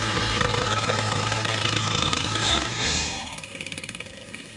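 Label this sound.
RC truck engine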